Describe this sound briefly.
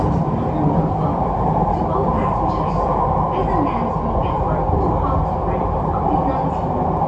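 Jakarta MRT train running along the elevated track, heard from inside the carriage as a steady rumble of wheels and running gear.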